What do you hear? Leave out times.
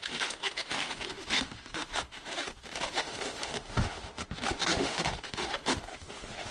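Inflated latex modelling balloons squeaking and rubbing against each other and against the hands as they are twisted and wrapped together, a busy run of short squeaks and scrapes.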